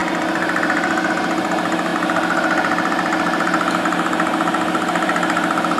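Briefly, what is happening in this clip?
Vertical milling machine running a long, slender end mill on a very light finishing cut, cleaning out a small fillet in the inside corner of a metal angle: a steady motor hum with a faint wavering whine.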